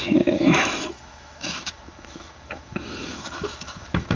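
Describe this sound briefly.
Irregular small metallic clicks and taps from an American 5360 padlock's brass lock cylinder being handled with a plug follower, as its pin tumblers are taken out and set down in a sorting tray. The clicks come in short clusters.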